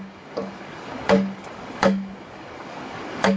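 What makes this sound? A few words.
knife chopping bamboo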